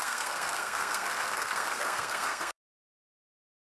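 Lecture-theatre audience applauding, steady and dense, cut off suddenly about two and a half seconds in.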